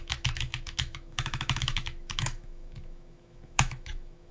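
Typing on a computer keyboard: scattered keystrokes, a quick run of them in the middle, then a few single key presses near the end.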